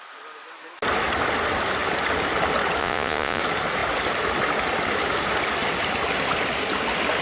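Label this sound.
river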